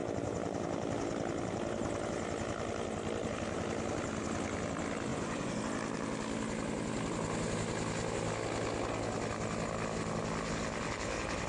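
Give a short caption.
Helicopter flying close by.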